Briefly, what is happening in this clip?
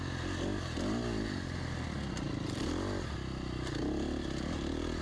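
Enduro dirt bike engine running under way, its pitch rising and falling again and again with the throttle, with occasional knocks over the steady engine noise.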